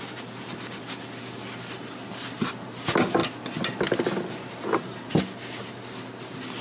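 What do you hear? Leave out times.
Soft rustling of a crocheted yarn scarf being handled and turned over close to the microphone.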